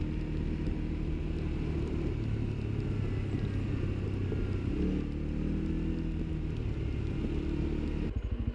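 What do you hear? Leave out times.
ATV engine running at a slow trail pace, its engine note shifting several times as the thumb throttle is worked.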